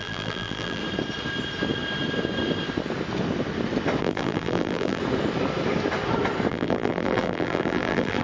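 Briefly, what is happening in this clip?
E3 series Shinkansen train running slowly on the tracks as it pulls into the station, its wheels rumbling.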